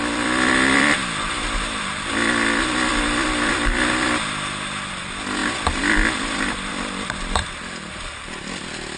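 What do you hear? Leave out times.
Honda CRF150R's single-cylinder four-stroke dirt-bike engine under way, revving up and easing off again and again, with its pitch climbing in several strong pushes.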